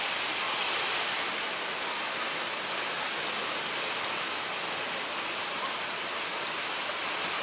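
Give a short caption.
Heavy rain pouring down in gusty wind: a steady rushing hiss that swells a couple of times.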